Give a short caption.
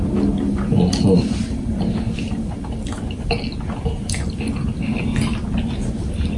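Close-miked eating of creamy shrimp Alfredo pasta: chewing and slurping noodles off a fork, with irregular wet mouth clicks and smacks throughout.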